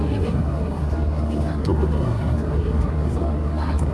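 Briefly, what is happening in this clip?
Loud, steady low drone of a moving vehicle heard from inside its cabin, with faint voices over it.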